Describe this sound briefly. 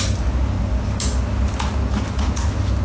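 Scattered light clicks and rustles of hands handling small craft pieces (foam stickers on a craft-stick basket) on a tabletop, over a steady low hum.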